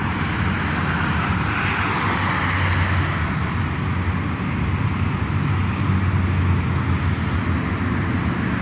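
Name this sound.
ambient noise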